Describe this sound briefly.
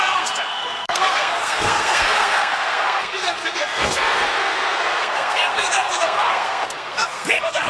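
Plastic wrestling action figures slammed down onto a toy wrestling ring's mat, giving several separate thuds, with a boy's voice going on in between.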